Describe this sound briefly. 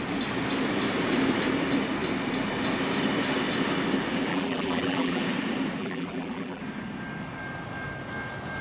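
A steam-hauled passenger train approaching and running through a station.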